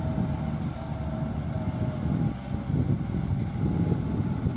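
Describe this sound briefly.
Kubota L5018VN tractor's four-cylinder, 50 hp diesel engine working steadily under load while it drives a rear rotary tiller through dry field, with a wavering higher tone over the engine drone.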